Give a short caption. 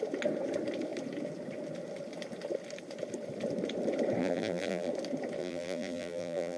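Muffled underwater sound picked up by an action camera in its waterproof housing.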